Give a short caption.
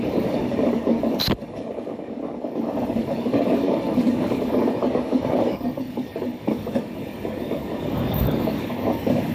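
Indian Railways LHB passenger coaches rolling past close by: a steady rumble with repeated knocks of the wheels on the rails.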